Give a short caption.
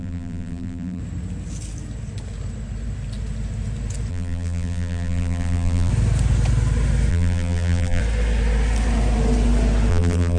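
A motor vehicle passing by.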